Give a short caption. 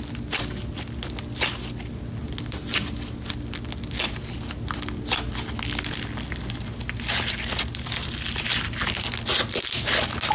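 Ultra-clear crunchy slime with foam beads being squeezed and poked by hand, giving irregular crackling, popping crunches, with a few louder bursts now and then.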